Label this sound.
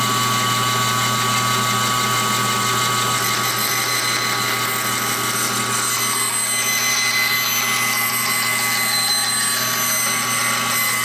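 band saw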